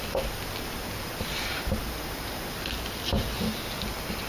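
Scattered light taps and clicks of a fillet knife being worked to cut the skin from a fish fillet, with two sharper knocks about three seconds apart.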